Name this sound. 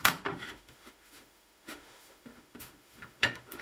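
scrubbing brush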